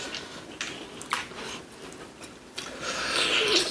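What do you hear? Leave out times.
Mealtime handling noises: scattered light clicks and taps of utensils and dishes.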